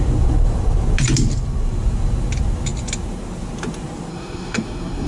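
Scattered light clicks and taps of parts being handled, a cluster about half a second in, over a steady low rumble.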